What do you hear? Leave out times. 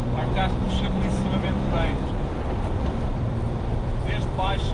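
Air-cooled flat-six engine of a 1970 Porsche 911T running under way, heard from inside the cabin, its pitch stepping up and down several times with the revs.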